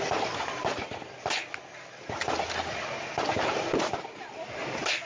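Gunshots at an outdoor shooting range: about eight sharp cracks at irregular intervals, the loudest about four seconds in.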